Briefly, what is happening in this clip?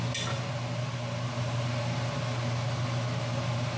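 Ginger and duck frying in a wok beside a pot of duck soup on a gas stove: a steady sizzle and bubbling over a steady low hum. A metal spatula and ladle clink against the wok and pot now and then as they are stirred.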